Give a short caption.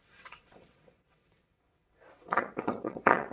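A few faint knocks.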